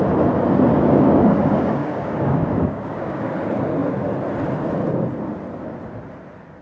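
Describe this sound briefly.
Engine noise of four aircraft flying over in formation.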